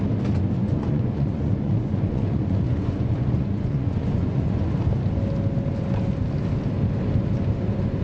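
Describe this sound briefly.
Steady, loud rumble of engine and airflow noise inside the cabin of a Boeing 787-8 Dreamliner landing and rolling along the runway.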